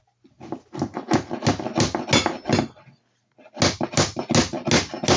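Hammer driving a steel nail-protection plate onto the wooden sill plate over the cable, to keep nails from hitting the wire. Two runs of quick blows, about three a second, with a short pause in the middle.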